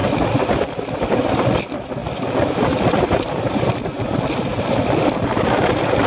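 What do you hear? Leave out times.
Wind and road noise from a road bike ridden at speed in a group, rushing over a handlebar-mounted camera's microphone. The noise swells and dips unevenly, with brief lulls.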